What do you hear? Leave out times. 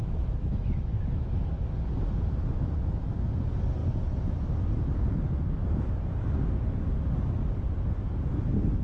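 Car driving along a road: steady rushing wind and road noise, with low wind rumble on the microphone.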